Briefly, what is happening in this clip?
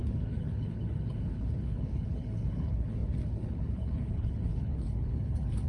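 Cabin noise of a Bombardier CRJ900 on its takeoff roll: its rear-mounted GE CF34 turbofans run at takeoff power as a loud, steady rumble, with a whine rising in pitch as they spool up and the noise growing slightly louder as the jet accelerates.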